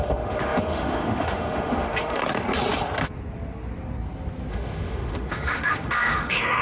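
Skateboard wheels rolling on smooth concrete, with a steady rumble and scattered sharp clicks from the board. A louder stretch of rolling comes in the middle, and a few sharp clacks of the board come near the end.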